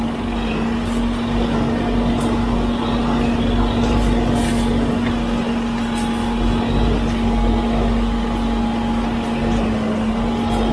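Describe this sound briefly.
Huddig 960C6 backhoe loader running with a hydraulic brush cutter on its arm, the cutter spinning as it mows roadside grass and brush: a steady drone with one strong low hum, a fainter higher whine that comes and goes, and scattered sharp clicks.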